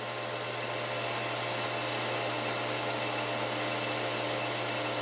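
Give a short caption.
Metal lathe running steadily, a hum with several steady whining tones from its drive.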